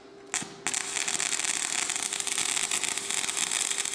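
A stick (manual arc) welding electrode being struck on a metal plate. There are two brief crackles as the electrode is scratched across the plate, then about a second and a half in the arc catches and burns with a continuous crackle.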